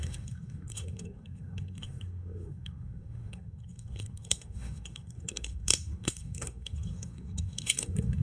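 Small sharp plastic clicks and light crinkling as Beyblade parts and their plastic packaging are handled, with a low hum coming in louder near the end.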